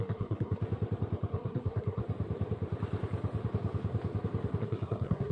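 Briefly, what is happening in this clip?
Royal Enfield Bullet's single-cylinder engine running at a steady low speed.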